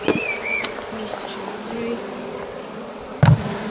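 A swarm of honeybees buzzing steadily, with a light click near the start and one loud knock about three and a half seconds in as the plastic compost-bin lid is whacked against the wooden hive box to shake the bees off into it.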